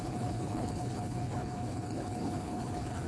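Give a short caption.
Cabin sound of an Avro RJ100 'Jumbolino' during its takeoff roll and climb-out. Its Lycoming LF507 turbofans run at takeoff power, a steady high whine over a deep, heavy rush of engine noise.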